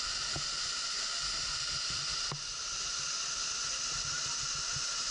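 Waterfall rushing: a steady, loud wash of falling water, with two brief knocks about half a second and two and a half seconds in.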